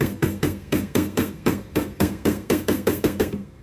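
Aluminium brake master cylinder body knocked repeatedly against the workbench, about four or five sharp knocks a second, stopping near the end. The knocking is meant to shake the primary piston loose from the bore.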